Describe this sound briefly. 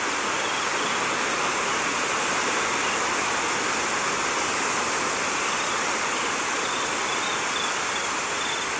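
Steady wash of surf on a beach, an even rushing noise with no breaks.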